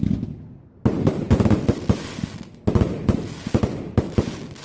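Fireworks going off. A single bang at the start fades away, then from about a second in comes a dense, rapid run of bangs and crackles from bursting aerial shells, with another loud burst near the three-second mark.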